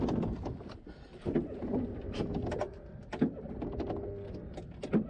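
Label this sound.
outboard motor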